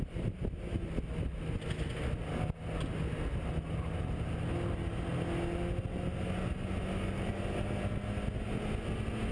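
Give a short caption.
Mazda MX-5 race car's four-cylinder engine heard from on board at racing speed, with heavy wind and road noise.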